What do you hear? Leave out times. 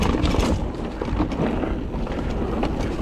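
Mountain bike riding down a dirt trail: tyres rolling over the ground and the bike rattling and knocking over bumps, with wind on the microphone.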